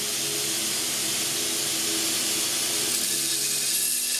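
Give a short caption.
Belt grinder running with a steel knife blade pressed against the abrasive belt, a steady grinding hiss that dips briefly a few times and comes back.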